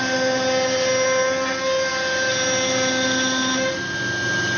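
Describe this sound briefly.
CNC router spindle running a 3/8-inch compression bit through 3/4-inch MDF in one pass at 600 inches per minute: a steady high machine whine with cutting noise.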